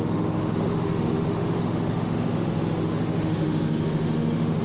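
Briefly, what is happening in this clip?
A steady low mechanical hum, a motor running without change.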